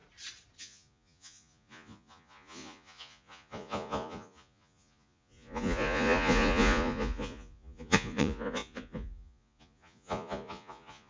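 Putty knife scraping and tapping on a paper mixing board as Evercoat metal glaze putty is mixed with its blue hardener: a faint run of small clicks and scrapes. A louder stretch of rustling with a low rumble comes in the middle.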